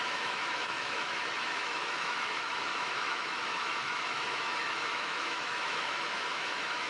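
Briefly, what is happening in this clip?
Irresistible Me Black Diamond infrared ionic hair dryer running continuously, a steady rush of blown air with a faint whine from its motor.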